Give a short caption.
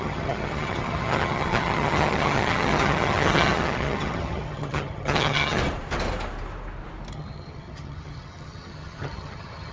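Cars and heavy lorries driving across a road level crossing: engines running and tyre noise, with a series of knocks and clatters as wheels go over the rails and crossing panels.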